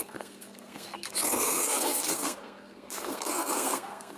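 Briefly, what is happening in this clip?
Loud slurping of jjajangmyeon noodles by several eaters.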